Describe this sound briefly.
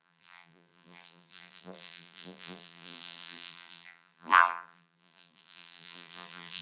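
A Yorkshire terrier and a King Charles spaniel play-fighting, with repeated short growls and grunts.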